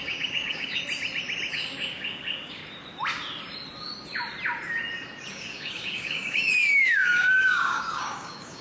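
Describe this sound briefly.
Wild birds singing.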